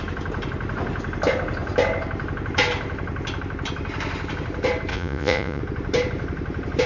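A machine engine running steadily with a fast, even rattle, overlaid by sharp knocks at uneven intervals, about eight in all, some ringing briefly.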